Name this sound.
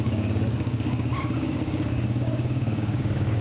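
engine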